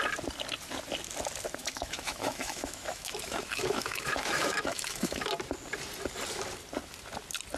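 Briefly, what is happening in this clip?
Close-up eating sounds: a continuous, irregular run of crunching and wet chewing as crisp pounded cucumber salad is bitten and chewed.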